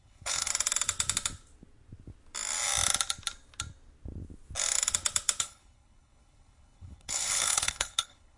Sound effects > Objects / House appliances
A creaking stool. Wooden Surface creaking.
Wooden, Creak